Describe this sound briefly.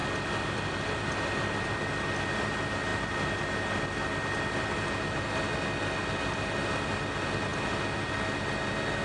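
Helicopter engine and rotor running steadily in flight, heard from inside the cabin: a dense, even drone with a steady high whine over it.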